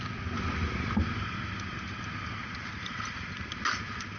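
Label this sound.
tools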